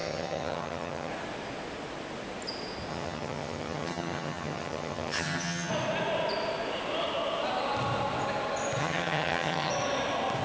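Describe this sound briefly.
Basketball game sounds in a large hall: the ball bouncing repeatedly on the wooden court, many short high sneaker squeaks, and players' voices calling out, all echoing.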